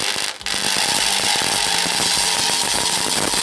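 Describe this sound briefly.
High-voltage electrical arc hissing and crackling as it strikes the glass of a frosted incandescent light bulb.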